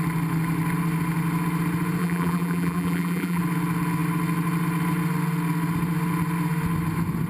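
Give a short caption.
Gaui 500X quadcopter's electric motors and propellers buzzing steadily, heard up close from the onboard camera.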